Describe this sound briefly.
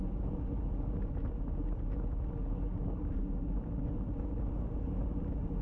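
Loud, steady wind rush on a handlebar-mounted action camera's microphone, with road noise from a road bike riding at speed on asphalt, unbroken throughout.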